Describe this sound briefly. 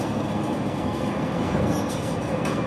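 Interior of a 2006 New Flyer D40LFR diesel bus, with a Cummins ISM engine and Voith D864.3E transmission, under way.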